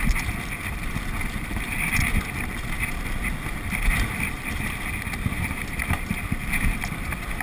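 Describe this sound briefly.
Mountain bike rolling fast over a dirt trail: a steady rumble of knobby tyres on the ground.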